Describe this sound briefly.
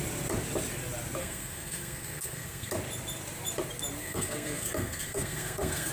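Meat cleaver chopping chicken on a wooden log chopping block.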